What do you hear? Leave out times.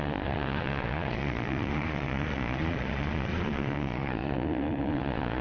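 Suzuki GSX-R1000 inline-four running at a steady cruise, a constant engine drone under heavy wind rush.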